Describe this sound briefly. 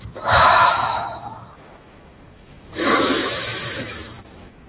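A person breathing deeply and audibly in a slow breathing exercise.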